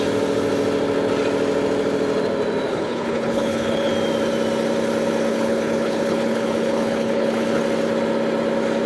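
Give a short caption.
Radio-controlled model trucks running under load, a steady engine-like drone as the wheel loader pushes the stuck tipper truck through the sand.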